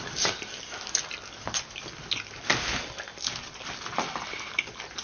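Close-miked wet eating sounds from fried chicken legs: chewing and lip smacks, with greasy fingers pulling the meat apart. They come as an irregular string of short wet clicks and smacks, several a second.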